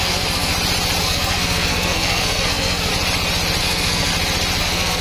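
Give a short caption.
Band sawmill running steadily, its blade sawing lengthwise through a squared hardwood log. It keeps an even, unchanging running sound with a steady low hum.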